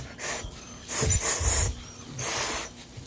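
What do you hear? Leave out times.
A child sucking on a candy held to her lips.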